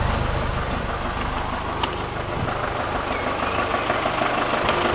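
Ford Transit 2.5 diesel engine idling steadily, running with an HHO generator fitted. It is heard first at the tailpipe and grows louder near the end.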